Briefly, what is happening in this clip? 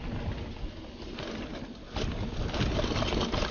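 Trek Marlin 7 hardtail mountain bike ridden over a dirt singletrack: tyres rolling on dirt and leaf litter, with steady rattling and knocking from the chain and frame over bumps.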